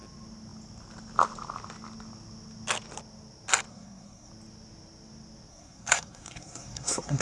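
Camera shutter firing single frames: five short, sharp clicks spaced about a second or two apart. Underneath runs a steady, high-pitched insect drone.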